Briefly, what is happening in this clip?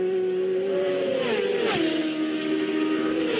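Racing motorcycles passing at full speed, three in quick succession. Each engine's high note drops sharply in pitch with a rush of air as it goes by.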